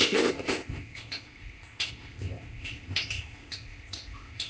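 Two people eating dumpling soup: a slurp from a spoon at the start, then scattered light clicks of metal spoons and chopsticks against bowls.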